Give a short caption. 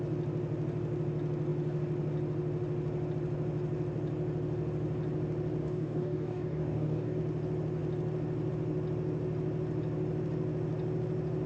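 Tanker truck's diesel engine running steadily under way.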